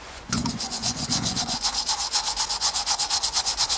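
Toothbrush scrubbing back and forth on teeth, a fast, even scratchy rhythm of about eight to nine strokes a second that stops shortly before the end.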